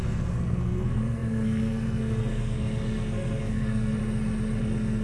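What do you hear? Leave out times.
JCB telehandler diesel engine running, heard from inside its cab, its revs rising and dropping several times as the loader's boom is worked.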